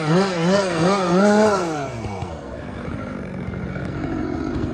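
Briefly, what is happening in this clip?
Stihl MS 462 C two-stroke chainsaw revving up and down repeatedly.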